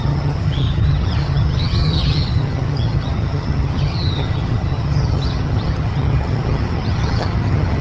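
Small birds chirping in short, scattered calls over a low, steady rumble.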